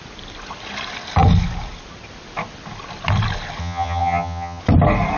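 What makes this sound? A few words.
outboard motor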